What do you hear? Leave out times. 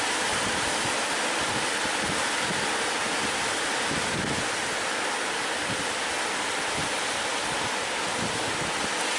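Steady rush of wind and sea waves, with irregular low gusts of wind buffeting the microphone.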